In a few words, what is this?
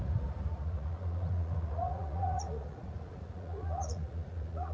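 distant voices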